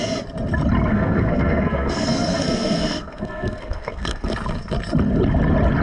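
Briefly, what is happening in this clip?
Scuba diver breathing through an Atomic regulator underwater: a short hissing inhalation.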